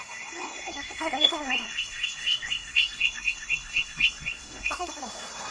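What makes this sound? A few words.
bird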